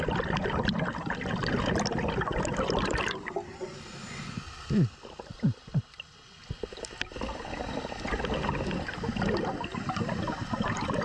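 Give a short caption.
A scuba diver breathing through a regulator underwater.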